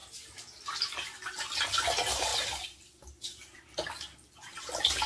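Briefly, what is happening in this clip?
Water sloshing and dripping as an aquarium pump's dirty filter sponge is squeezed out and rinsed in a bucket of clean water. It comes in several bouts with short pauses between.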